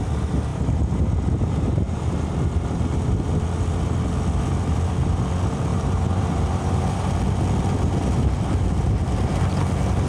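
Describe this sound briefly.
Steady rumble of riding a motorcycle in traffic: wind buffeting the phone's microphone over the motorbike's running engine and passing cars.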